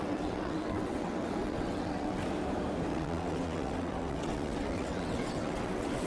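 Steady, echoing din of a large hall during a radio-controlled short course truck race: RC trucks running on the track under the general noise of the crowd. A single sharp knock about four seconds in.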